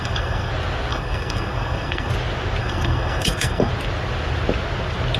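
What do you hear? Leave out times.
Small sharp clicks of alligator test clips and leads being handled and clipped onto an air-conditioner control board.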